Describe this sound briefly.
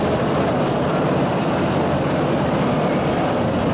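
Mack Rides spinning roller coaster cars running along the steel track: a loud, steady rumble of the train's wheels on the rails.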